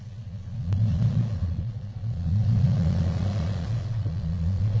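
Dodge Ram pickup's engine revving as the truck pulls through deep dirt ruts under load. The revs rise about a second in, ease off briefly, then climb again around three seconds and near the end.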